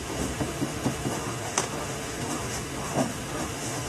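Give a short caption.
Pen writing on notebook paper: faint, irregular scratching strokes with scattered light ticks.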